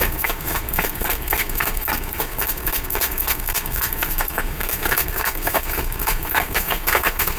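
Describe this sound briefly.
A deck of tarot cards being shuffled by hand.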